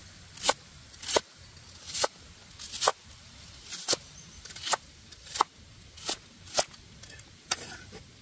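A series of short, sharp taps or knocks, a little more than one a second at slightly uneven spacing.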